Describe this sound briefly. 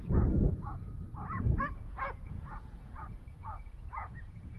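Hunting dogs baying on a wild boar's trail.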